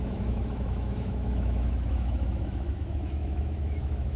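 Ship's engines running with a steady low drone and hum.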